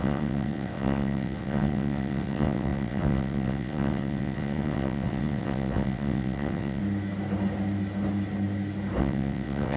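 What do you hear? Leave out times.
Front-loading washing machine tumbling a very sudsy main-wash load of tea towels: a steady motor hum with water sloshing and wet laundry thudding irregularly in the drum.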